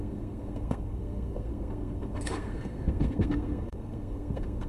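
Pliers and electrical wires being handled at a junction box on a wooden board: scattered light clicks and one dull knock about three seconds in, over a steady low hum.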